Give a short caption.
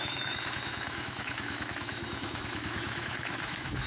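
Toy army jeep pushed by hand along a stone ledge, its friction motor giving a steady, fast engine-like rattle with a thin high whine over it.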